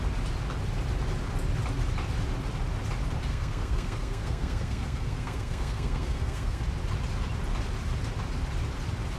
Blackland, Austin, TX, USA - Libra Full Moon Thunderstorm
Recorded with a pair of DPA 4060s and a Marantz PMD661